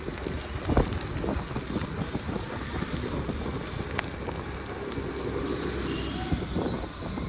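Wind rushing and buffeting over the microphone of a moving motor scooter, with road and engine noise from the scooter underneath. One sharp knock about half a second in.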